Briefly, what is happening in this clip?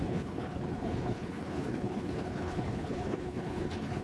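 Diesel-electric locomotive heard from inside its cab while running at speed: a steady mix of engine, wheels-on-rail noise and wind, with a whine that slowly rises in pitch.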